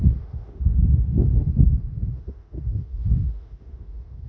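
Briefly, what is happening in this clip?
Wind buffeting the phone's microphone outdoors.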